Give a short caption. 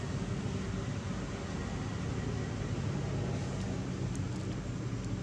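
Steady low engine rumble with a hum.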